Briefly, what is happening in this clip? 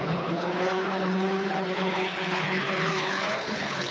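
Off-road race vehicles' engines running hard, the pitch rising and falling as the drivers accelerate and lift off through the course.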